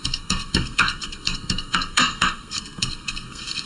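Pestle pounding a wet herb, garlic and spice paste in a marble mortar: a quick run of knocks, about four a second, that slackens and fades near the end.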